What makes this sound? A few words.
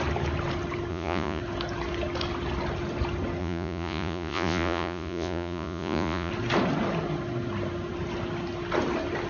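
swimming pool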